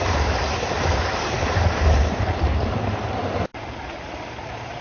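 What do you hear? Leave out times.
Garden-scale model train, a diesel-outline locomotive and coaches, running close past with a steady rumble of wheels on the track.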